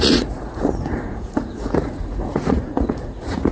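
A short sniff near the start, then faint, irregular footsteps on snow as the person with the camera walks up to the car.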